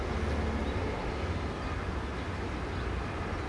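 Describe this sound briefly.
Steady low rumble of outdoor background noise, continuous and without distinct events.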